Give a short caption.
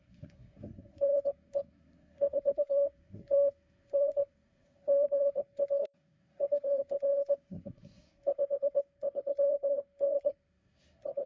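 Morse code (CW) from a portable QRP ham transceiver: a single steady mid-pitched beep keyed on and off in dots and dashes.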